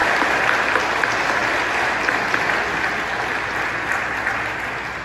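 Church congregation applauding, the clapping dying away gradually over the last few seconds.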